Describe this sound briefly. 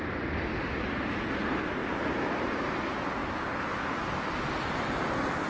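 Airbus A310-300 jetliner's two General Electric CF6-80C2 turbofans at takeoff thrust through the takeoff roll and lift-off: loud, steady jet noise with a deep rumble underneath.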